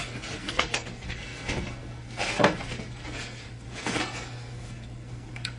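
Plastic shopping bag rustling and items knocking as they are lifted out of it, in several short bursts.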